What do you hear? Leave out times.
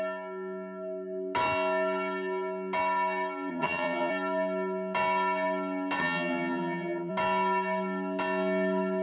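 Large swinging church bell (the tower's great bell) ringing, heard close up in the belfry.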